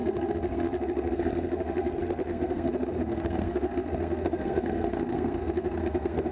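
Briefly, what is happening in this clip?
Midget race car's engine running loud and fairly steady, heard from inside the open cockpit during a dirt-track race.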